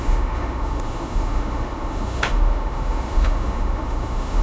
Sound effects > Objects / House appliances
FOLYMisc-Blue Snowball Microphone, CU Hair, Brush Nicholas Judy TDC
hair, Blue-Snowball, Blue-brand, foley, brush